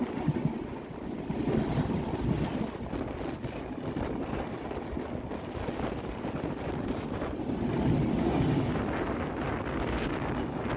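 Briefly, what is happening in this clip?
Two passenger trains crossing at speed on adjacent tracks: the steady rush and rumble of the other train's coaches going past close by, with wheels clacking over rail joints and wind buffeting the microphone.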